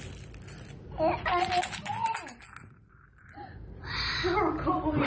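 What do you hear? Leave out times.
Plastic packaging crinkling and tearing as it is opened by hand, a dense crackle that goes on for most of the time with a couple of brief pauses.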